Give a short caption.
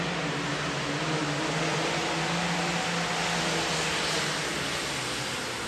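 Modified pulling tractor's engine running flat out under heavy load while dragging a weight-transfer sled. It is very loud.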